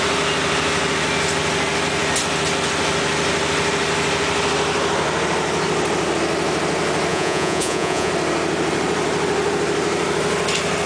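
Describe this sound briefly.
Fishing boat's engine running steadily under way, a constant drone with a noise of water and wind over it.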